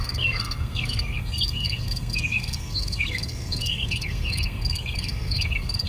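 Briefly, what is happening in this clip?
Nature ambience of crickets chirping in a steady, regular pulse, with birds chirping in short scattered notes over a low steady rumble.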